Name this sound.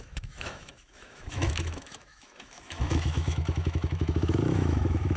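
quad engine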